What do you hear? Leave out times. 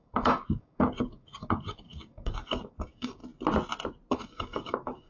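Stone pestle crushing garlic cloves and dried shrimp in a terracotta mortar.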